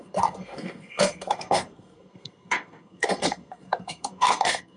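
A lid being twisted and pressed down onto a glass mason jar, pushing against a fermentation spring inside. It makes irregular clicks and scrapes in several short clusters as the threads catch and slip.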